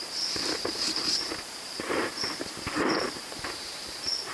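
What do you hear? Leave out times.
Insect chirping steadily in a fast, even pulse, with scattered rustles and knocks throughout.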